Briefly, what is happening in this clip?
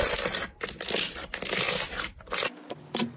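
Slime being squeezed, pressed and poked by hand.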